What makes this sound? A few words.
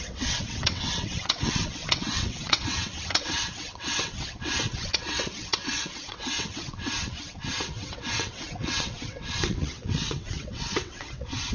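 air pump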